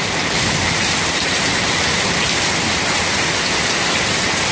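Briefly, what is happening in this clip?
Heavy tropical rain pouring steadily onto a flooded concrete yard, a constant hiss of drops splashing into standing water.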